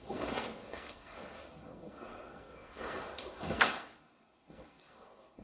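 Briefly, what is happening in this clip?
Footsteps scuffing over a debris-strewn concrete floor.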